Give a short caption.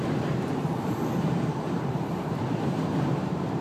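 Steady drone of a car driving at highway speed, heard from inside the cabin: engine and tyre road noise.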